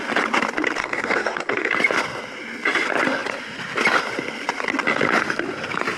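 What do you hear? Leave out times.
Long-distance (Nordic tour) skate blades scraping and gliding over frosty natural lake ice.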